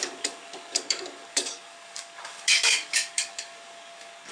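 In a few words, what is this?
lathe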